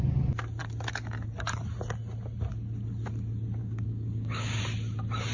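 An idling engine for under a second. Then clicks as a pump hose is fitted to an inflatable raft's valve, followed by a tall hand pump pushing air into the raft in two whooshing strokes near the end.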